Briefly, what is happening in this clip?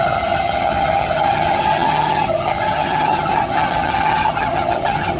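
Diesel engines of a crawler bulldozer and a loaded light dump truck running under load as the bulldozer pushes the truck through mud.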